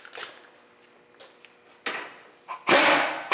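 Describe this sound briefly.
Scattered clicks and knocks of tools on metal.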